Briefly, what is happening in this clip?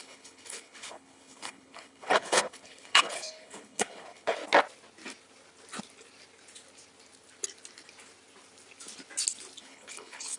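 Raw whole chicken being pulled apart by hand on a plastic cutting board: irregular wet squelches, tearing of skin and meat, and small knocks against the board.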